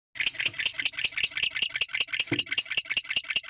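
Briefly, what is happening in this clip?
Young male barn owl chirping.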